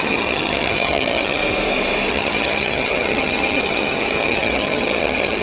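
Roborock S7 MaxV robot vacuum running at its maximum suction setting: a steady whir with a high whine, reading about 81 dB on a sound level meter held close by.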